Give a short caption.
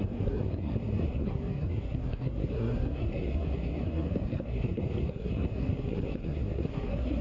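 Yamaha XJR motorcycle riding along with its air-cooled inline-four engine running steadily, mixed with the steady rush of wind buffeting the on-board microphone.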